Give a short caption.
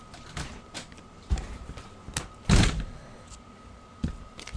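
Trading cards being handled and laid down on a tabletop: scattered light taps and soft knocks.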